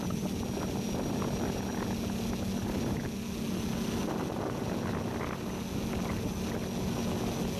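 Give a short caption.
Fortis Titan tricopter's three brushless motors and propellers whining steadily, heard from the camera on board.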